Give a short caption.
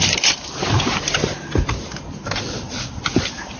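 Plastic lower dashboard trim panel of a Volkswagen Polo being handled and pressed back into place: scattered clicks and knocks.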